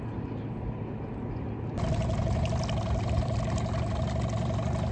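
Low rush of water, cut about two seconds in to a small dinghy outboard motor running steadily over splashing water.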